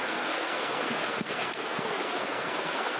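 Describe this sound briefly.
Shallow stream rushing steadily over rocks.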